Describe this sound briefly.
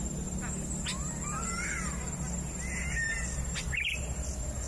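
Sooty-headed bulbuls (kutilang) calling.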